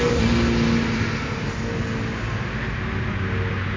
Cock o' the North Road Races ... Oliver's Mount ... ultra lightweight / lightweight motorbike qualifying ...
Scarborough, UK, 24 June 2017, ~11:00